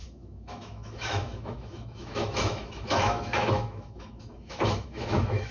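Rummaging through kitchen bakeware: a series of clattering knocks as pans are moved and pulled out, the loudest about three seconds in.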